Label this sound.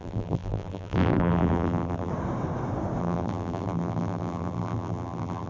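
volcanic eruption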